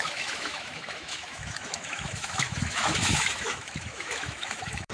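Seawater lapping and sloshing against shoreline rocks, with a run of louder sloshes in the middle.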